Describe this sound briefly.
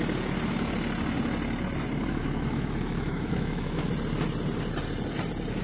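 OO gauge model freight train running past.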